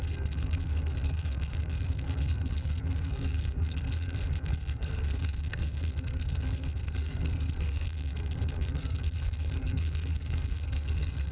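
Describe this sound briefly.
Steady low rumble of wind buffeting a GoPro Hero's microphone on a moving bicycle, mixed with road noise.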